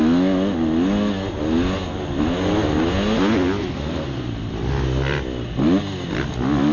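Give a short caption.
Motocross bike engine heard from on board.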